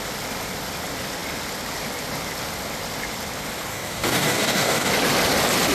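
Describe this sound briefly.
Steady rush of flowing shallow river water.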